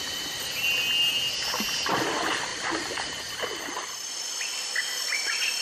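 River water sloshing and splashing around people wading waist-deep, loudest between about one and a half and three and a half seconds in, over a steady high chirring of insects.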